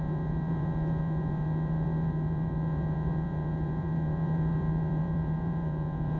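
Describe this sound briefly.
Steady cabin drone of an Airbus A321's IAE V2500 turbofan engines: a strong low hum with a set of steady higher whines over a rushing airflow noise, unchanging throughout.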